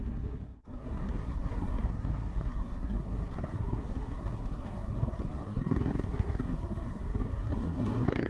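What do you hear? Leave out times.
Adventure motorcycle engine running while riding a dirt trail, its pitch shifting up and down with the throttle.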